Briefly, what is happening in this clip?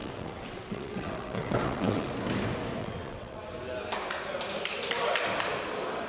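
Indoor futsal game in a large echoing hall: players shouting to each other in short bursts, the ball thudding on the hard court and being kicked, and brief high squeaks of shoes on the floor.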